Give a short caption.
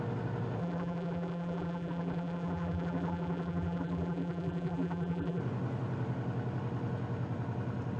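Semi truck's diesel engine droning steadily under load on an uphill grade, heard from inside the cab.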